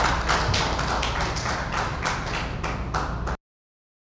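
A run of irregular taps and clicks, about three or four a second, in a room. The sound cuts off abruptly about three and a half seconds in.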